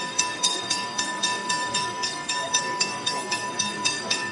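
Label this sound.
crossing bell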